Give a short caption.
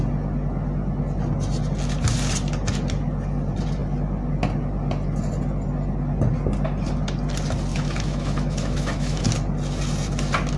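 Sheets of pattern paper being handled on a table: rustling and sliding in patches, with scattered light clicks and taps, over a faint steady low hum.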